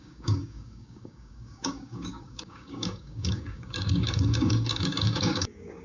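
Himalya sewing machine stitching the edge of bedsheet fabric: a few separate clicks and knocks, then a rapid stitching clatter for about a second and a half from about four seconds in, which stops abruptly.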